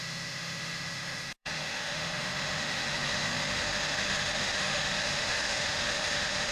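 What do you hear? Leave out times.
Quad bike (ATV) engine running under way, heard from on board, its pitch rising and falling with the throttle over a steady rushing hiss.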